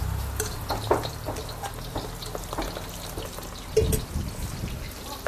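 Squid pieces coated in corn flour and turmeric frying in hot oil: a steady sizzle with many sharp crackles and pops of spattering oil.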